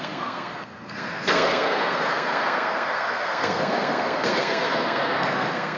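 Skateboard wheels rolling on a concrete floor, a steady rough noise that starts sharply about one and a half seconds in, with a few thuds of the board on the ramps. Near the end, a brief wavering call rises and falls.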